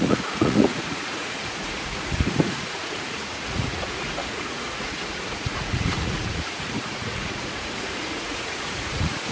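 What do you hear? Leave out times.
Steady outdoor background hiss, broken now and then by low rumbling gusts of wind on the microphone.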